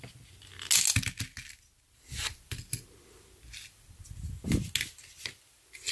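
A Hot Wheels die-cast truck being taken apart by hand, its plastic interior, base and window pieces clicking free and being set down on a hard tabletop: irregular clicks and light knocks, the loudest about half a second in.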